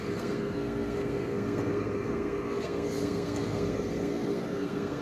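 Window air conditioner running, heard from outside: a steady compressor hum with the rush of its fan.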